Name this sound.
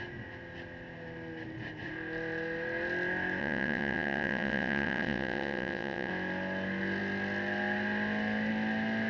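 race car engine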